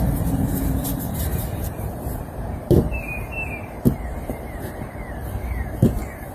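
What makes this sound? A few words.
birds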